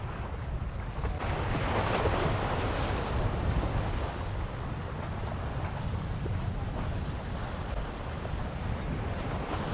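Sea waves washing and splashing among the concrete tetrapods of a breakwater, with wind buffeting the microphone in a steady low rumble. A wave surges in about a second in and eases off a couple of seconds later.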